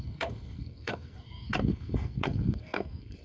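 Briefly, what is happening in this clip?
A hammer striking the top of a wooden stake again and again, driving it into sandy ground.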